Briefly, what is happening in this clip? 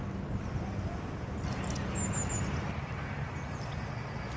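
Eurasian coot family at the nest: a couple of sharp short calls and many high, thin peeps of the chicks, over a steady low rumble.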